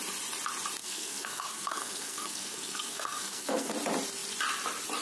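Chopped garlic frying in hot oil in a pan: a steady sizzling hiss with scattered small crackles and pops.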